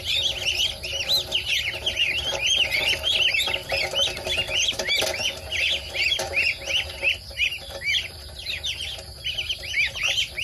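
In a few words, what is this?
duckling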